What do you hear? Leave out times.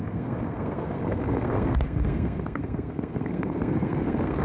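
Aerial fireworks display: a continuous barrage of shell bursts and crackle.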